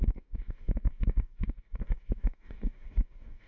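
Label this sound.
footsteps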